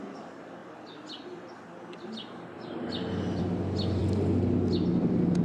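Small birds chirping in short, high calls repeated every second or so. About halfway through, a loud low rumbling noise comes up and continues underneath them.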